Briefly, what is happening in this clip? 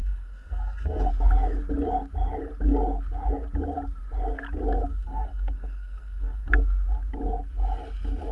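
Choppy waves slapping and sloshing against a camera at the water's surface.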